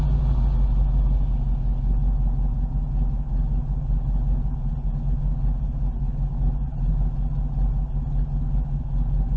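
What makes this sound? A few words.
truck engine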